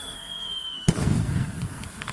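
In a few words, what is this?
fireworks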